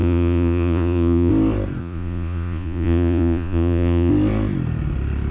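Dirt bike engine running under way, its note rising and falling with the throttle. It eases off about one and a half seconds in and picks up again a second later.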